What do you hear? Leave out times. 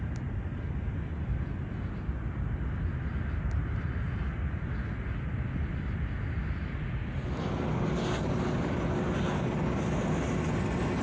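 Steady low rumble.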